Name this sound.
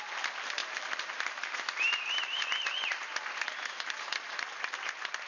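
applause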